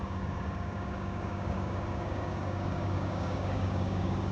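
Tractor engine running steadily at a low, even pitch, growing a little louder toward the end.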